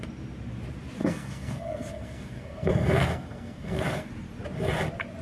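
Needle and embroidery thread worked through fabric stretched in a hoop: a faint tap about a second in, then three short strokes of thread drawn against the cloth.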